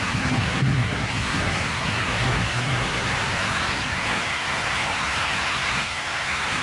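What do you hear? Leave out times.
Steady storm rain hissing.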